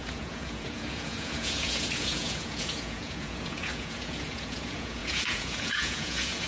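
Food sizzling in a frying pan during a sauté, an even hiss, with a few sharp clinks of a utensil against the pan in the second half.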